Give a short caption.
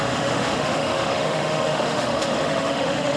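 Diesel engine of a Tatra 813 8x8 trial truck running under load as it crawls over steep sand, its note shifting up and down with the throttle.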